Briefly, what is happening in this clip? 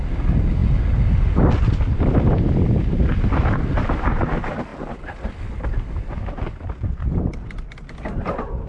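Wind buffeting the microphone over a low rumble of tyres on a dirt trail, with sharp knocks and rattles as the bike hits roots and bumps on a mountain bike descent.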